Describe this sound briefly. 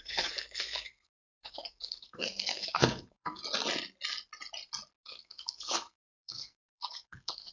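Plastic packaging rustling and crinkling in irregular bursts as it is handled.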